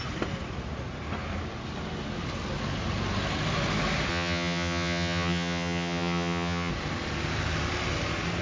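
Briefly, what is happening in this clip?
Busy street traffic: cars and motorcycles running and passing, with voices in the background.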